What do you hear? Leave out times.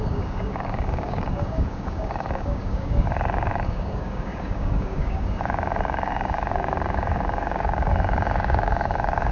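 Small brushed electric motor, salvaged from a hair dryer, driving an RC toy boat's propeller: it buzzes in short throttle bursts.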